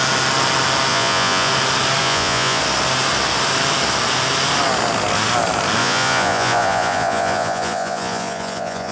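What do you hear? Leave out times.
Large two-stroke chainsaw running at full throttle, its bar ripping lengthwise through a mahogany log.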